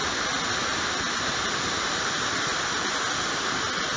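Dyson Supersonic hair dryer running with its diffuser attached: a steady rush of air that holds an even level throughout.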